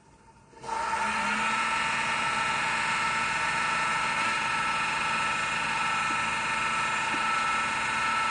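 Wood lathe motor starting about half a second in and then running at a steady speed, a whine of several fixed tones, while a lignum vitae spoon handle spins for cloth polishing. A sharp click comes at the very start.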